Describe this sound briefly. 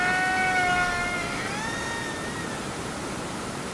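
A faint electric motor whine from a model aircraft.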